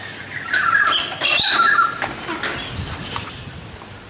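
Birds squawking and chirping, loudest in a burst of harsh calls from about one to two seconds in, with one sharp knock in the middle of it.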